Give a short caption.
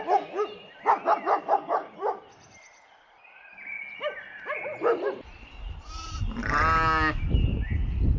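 Domestic animals calling.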